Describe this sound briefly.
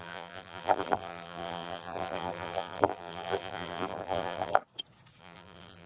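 A cloth and brush rubbing and scraping a liquid finish over a wooden box, with scattered sharp clicks and knocks as the box and brush are handled.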